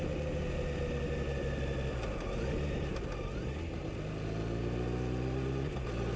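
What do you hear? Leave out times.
Kawasaki Z900RS inline-four through a full-system exhaust, riding in town. The engine note holds steady at cruising revs in stretches and rises and drops with throttle and gear changes.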